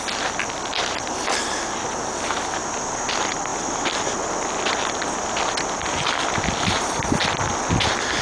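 Footsteps on a sandy dirt road, irregular light steps over a steady faint hiss of outdoor ambience, with a few heavier low thumps near the end.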